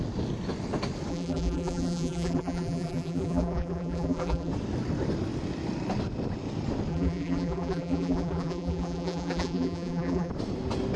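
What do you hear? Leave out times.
Pakistan Railways passenger train running at speed, heard from aboard a coach: a steady rumble of the wheels on the track with frequent clicks and clatter as the wheels cross rail joints.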